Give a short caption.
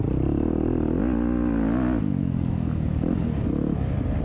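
Enduro dirt bike engine running under constantly changing throttle, its pitch rising and falling again and again, with many short knocks and clatter.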